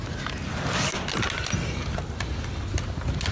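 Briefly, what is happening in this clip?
Long-handled hoof nippers cutting through a donkey's hoof wall.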